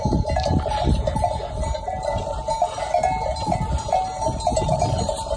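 Bells on a flock of sheep ringing and clanking without a break, several bells at different pitches jangling together, over a gusty low rumble of wind on the microphone.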